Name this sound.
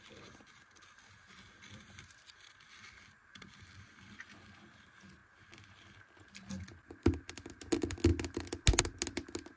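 knocking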